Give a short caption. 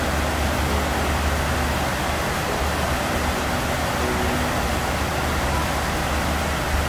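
Steady hum and hiss of a room air conditioner running, with a strong low hum underneath, unchanging throughout.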